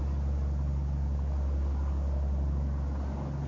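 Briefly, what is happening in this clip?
Fishing boat's engines droning steadily while underway.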